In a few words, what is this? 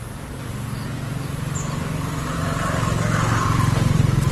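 vehicle engine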